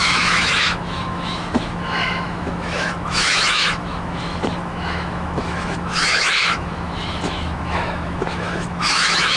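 A man breathing hard through a set of burpees: four forceful exhalations about three seconds apart, one per rep, with softer breaths and a few faint taps between them.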